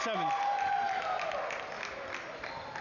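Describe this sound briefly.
Indoor volleyball rally on a hardwood gym floor.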